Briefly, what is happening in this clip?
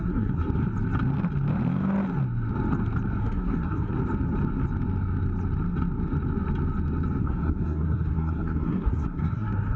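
Kawasaki KVF650 ATV's V-twin engine running steadily while being ridden, its pitch stepping up and down with the throttle.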